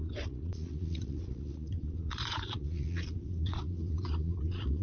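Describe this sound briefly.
A person biting and chewing a raw, ripe pepper fresh from the plant, with crisp, irregular crunches.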